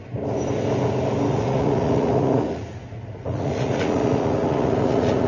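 A steady engine-like drone that drops out twice for a moment. Under it, a few faint sharp taps of a chef's knife chopping onion on a plastic cutting board.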